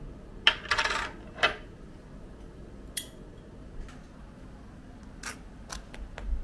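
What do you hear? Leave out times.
Kitchenware being handled: scattered clinks and knocks of dishes and utensils.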